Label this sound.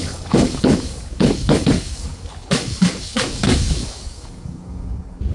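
water balloon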